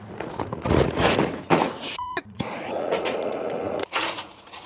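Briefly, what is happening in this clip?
Lump charcoal clattering into a metal chimney starter, a brief beep-like tone.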